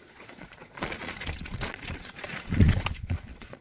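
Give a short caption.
Plastic tarp rustling and crinkling as it is handled.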